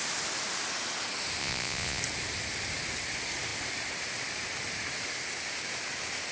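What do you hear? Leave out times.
Waterfall pouring down a rock face: a steady rush of falling water.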